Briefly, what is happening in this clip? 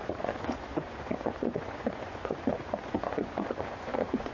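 Rain falling.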